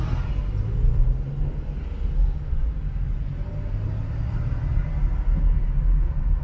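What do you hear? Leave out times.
A car driving through city traffic: a steady low rumble of road and engine noise.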